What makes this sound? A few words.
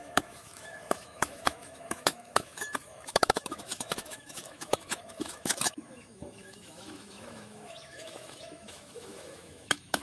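digging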